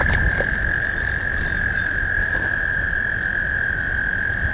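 A chorus of toads trilling, one continuous high-pitched trill held steady throughout.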